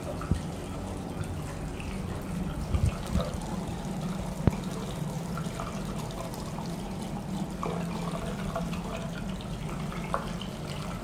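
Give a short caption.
Tap water running steadily into a bathroom sink basin as a wet kitten is scrubbed with a sponge under the stream, with a few sharp knocks along the way.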